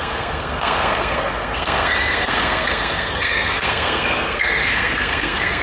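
Badminton rackets striking a shuttlecock in a doubles rally: several sharp hits about a second or so apart, echoing in a large hall, with short squeaks from players' shoes on the court floor.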